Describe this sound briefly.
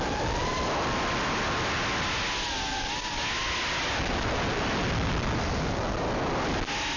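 Armattan F1-4B FPV quadcopter's Cobra 2204 2300 kV motors and DALprop 4-inch three-blade props whining, the pitch rising and falling with throttle during acro flight, over a dense rushing noise.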